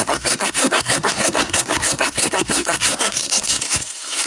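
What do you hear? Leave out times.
Small folding hand saw cutting through a dry fallen branch of hard, frozen wood. A few scattered strokes start the cut.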